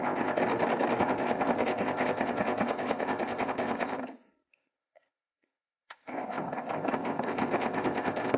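Baby Lock Triumph serger stitching a cover stitch at an even, fast pace. It stops about four seconds in, then starts up again about two seconds later and runs until near the end.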